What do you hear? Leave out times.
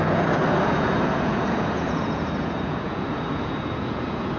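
Ambulance driving away slowly, its engine and tyre noise fading steadily.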